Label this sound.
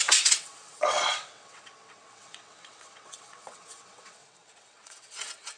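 bread pan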